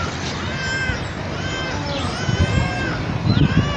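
An animal calling repeatedly: a series of short pitched calls, each rising and falling, roughly one a second, with a few low thumps near the end.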